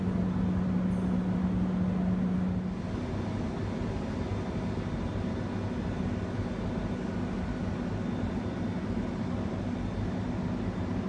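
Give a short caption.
Steady mechanical room hum with a low droning tone over an even rumble, like refrigeration and ventilation machinery.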